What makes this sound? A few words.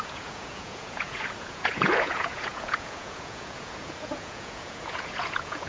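fish splashing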